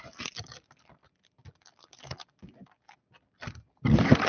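Hands tearing open a cardboard mega box of trading cards and handling the foil card packs inside. A burst of crinkling and tearing comes first, then scattered small clicks and rustles, then more crinkling about four seconds in.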